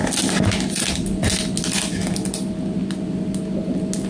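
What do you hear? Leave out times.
Clear plastic sleeve crinkling and rustling in several short bursts as it is handled and lifted out of a cardboard box.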